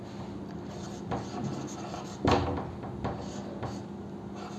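Felt-tip marker squeaking and rubbing on a whiteboard as words are written, faint, with a few light ticks and one soft knock about halfway through.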